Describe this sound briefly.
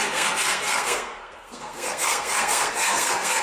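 Hand saw cutting wood in quick, even strokes, in runs broken by short pauses.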